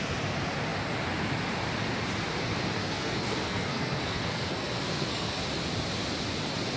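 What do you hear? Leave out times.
Floodwater of a typhoon-swollen river rushing past a concrete dam wall and out of its outlet gate: a loud, steady rush of turbulent water.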